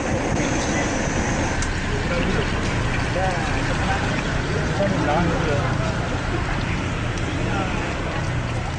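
Chicken deep-frying in a wok of hot oil: a steady sizzle over the low rush of the gas burner, with background chatter of voices.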